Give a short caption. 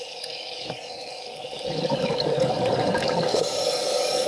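Scuba diver breathing on a regulator underwater.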